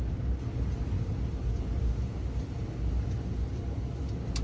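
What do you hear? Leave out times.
Strong dust-storm wind buffeting the microphone as a loud, uneven low rumble, with a faint steady hum underneath.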